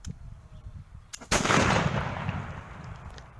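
A single shot from a black-powder pistol a little under one and a half seconds in, sudden and loud, its echo fading away over the next two seconds.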